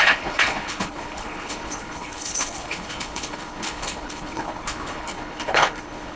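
A man puffs out a heavy breath through pursed lips, a sign he is too full to eat more. Then come small clicks and light rustling as he handles the food and its packaging, with another short burst of breath about six seconds in.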